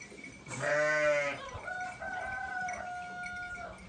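A sheep bleats once about a second in, a loud, low call. Then, from about two seconds in, a rooster crows with one long, steady, high note lasting about two seconds.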